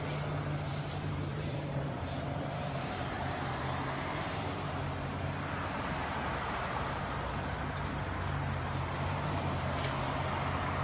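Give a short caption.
A steady low engine drone from a nearby idling heavy vehicle, over a haze of urban street noise.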